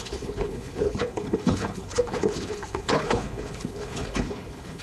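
Irregular clicks, knocks and scrapes of a starter motor being worked up into place against the engine by hand, with a louder couple of knocks about three seconds in.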